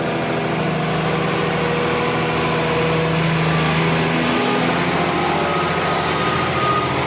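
Volvo EC210C crawler excavator's diesel engine running steadily, with a thin, steady whine above the engine note.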